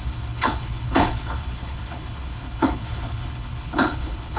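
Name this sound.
ratchet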